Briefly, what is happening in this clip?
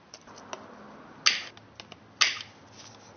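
Nylon zip ties being pulled tight around a halo headlight's wiring: about ten short, sharp zipping rasps spread out, with quiet between.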